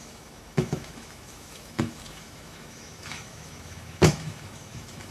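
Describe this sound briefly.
Slime being kneaded by hand into shaving foam: scattered sticky pops and squishes, about seven in all.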